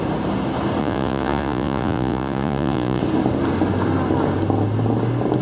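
City road traffic: vehicle engines running at a crossing, with one engine's low hum growing louder about three and a half seconds in.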